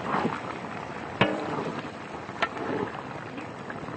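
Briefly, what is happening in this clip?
Chicken curry simmering in an open pot, a steady bubbling hiss with scattered sharp pops.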